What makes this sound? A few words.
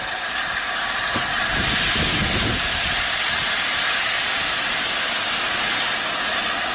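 steam locomotive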